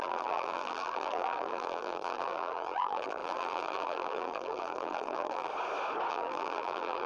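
Dense, continuous film battle din of ship's cannons firing amid crashing and splashing, with a sharp bang about two and a half seconds in.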